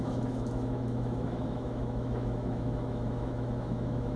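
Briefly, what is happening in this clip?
Steady low mechanical hum, with about a dozen scattered light ticks and taps as a small Chorkie dog paws at its fleece mat and rope toy on a tiled floor.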